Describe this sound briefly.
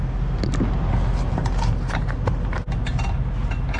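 Metal clicks and clanks of a semi-trailer's rear door lock-rod latch being worked and a padlock being fitted to it, many short irregular knocks over a steady low machine hum.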